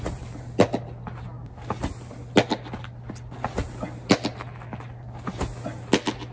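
Sharp, loud pops of a baseball smacking into a leather catcher's mitt, four of them spaced nearly two seconds apart. The last, near the end, is a pitched sinker landing in the glove.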